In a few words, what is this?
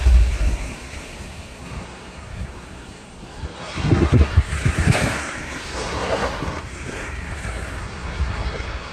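sea waves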